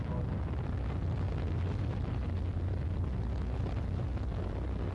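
Steady low rumble with no sharp events: the running noise of the Soyuz-2.1b third-stage engine as heard on the launch broadcast.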